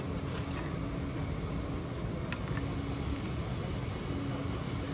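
Eggs frying in a large pan of butter on a gas burner, a steady sizzle, with the metal spatula clicking against the pan right at the start and again about two and a half seconds in.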